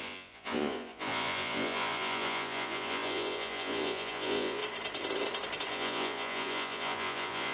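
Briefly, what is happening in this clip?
A 1998 Kawasaki KX125 125cc two-stroke dirt bike engine fires after a couple of short bursts.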